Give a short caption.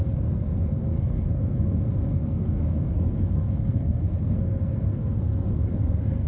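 Steady low roar of an Airbus A320-family airliner's jet engines and rushing air heard from inside the cabin while climbing out after take-off, with a faint steady hum over it.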